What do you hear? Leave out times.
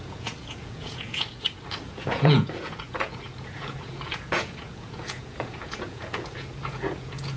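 A person chewing and biting pizza, with many small wet mouth clicks and smacks.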